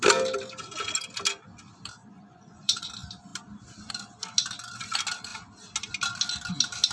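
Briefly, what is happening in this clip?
Scattered metallic clinks and knocks as the CVT transmission cover of a Honda Vario 125 scooter is worked loose and pulled off, exposing the drive pulley, belt and clutch.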